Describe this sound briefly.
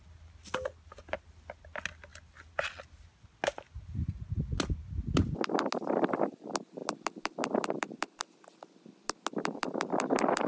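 Hand tool chopping into the roots of a juniper stump.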